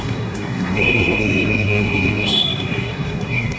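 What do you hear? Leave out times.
Street traffic noise: a steady rumble of passing vehicles, with several long, high-pitched squeals laid over it.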